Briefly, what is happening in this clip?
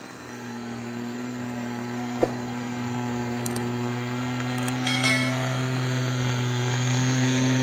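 Nissan Patrol Y61's swapped-in BMW M57 inline-six turbodiesel engine running as the vehicle drives through snow.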